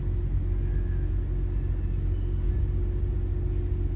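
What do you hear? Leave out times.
Steady low rumble of a ferry's engines and machinery, heard on board during arrival.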